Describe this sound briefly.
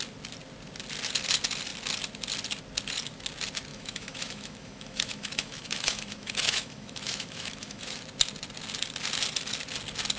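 Plastic layers of a V-Cube 5 (5x5x5 puzzle cube) being turned by hand: a continuous stream of small clicks and scrapes with brief pauses between bursts of turns.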